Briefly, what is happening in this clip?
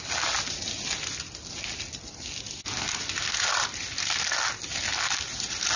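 Dry, starch-coated soap shavings and curls crunching and crackling as they are squeezed and crushed between bare hands.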